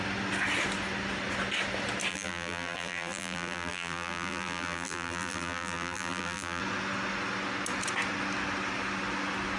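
Scattered light metallic clicks and taps of hand tools and a feeler gauge on the rocker arms of a three-cylinder Kubota diesel as its valve clearances are set. A steady background hum runs underneath.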